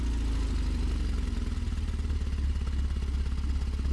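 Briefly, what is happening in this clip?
1964 Volkswagen Type 2 bus's air-cooled flat-four engine pulling uphill.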